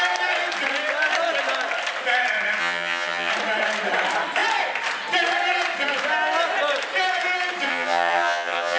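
A man singing loudly into a microphone without accompaniment, holding long notes, while the audience claps and cheers.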